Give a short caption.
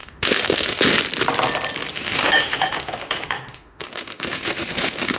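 M&M's poured from the packet into a ceramic bowl: a dense rattle of hard-shelled candies on ceramic.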